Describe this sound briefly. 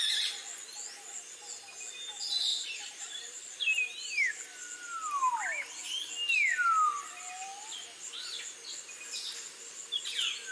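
Parrots calling: clear whistles that glide down in pitch, mixed with harsh screeching calls. A faint steady high buzz runs underneath.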